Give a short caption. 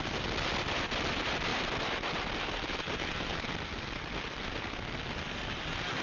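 125cc two-stroke kart engine running hard at racing speed, loud and distorted with wind buffeting the microphone.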